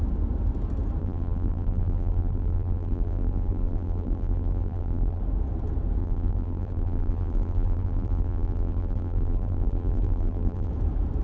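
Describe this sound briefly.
Steady low rumble of a van driving, engine and road noise heard from inside the cabin.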